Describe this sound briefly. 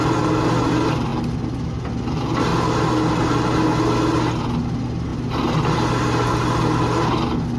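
Drill press driving a 5/8-inch annular cutter through 3/4-inch steel plate.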